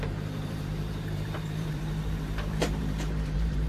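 Boat's inboard engine running steadily, heard from inside the wheelhouse, with a few sharp knocks a little after halfway through.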